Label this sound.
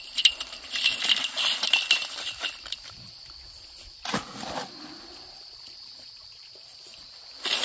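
concrete tamping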